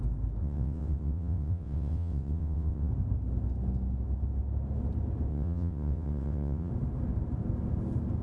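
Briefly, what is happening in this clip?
Car being driven, its engine and tyres making a steady low rumble.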